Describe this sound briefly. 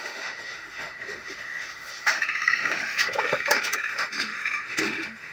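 Battery-powered TrackMaster toy train engines whirring and rattling on plastic track.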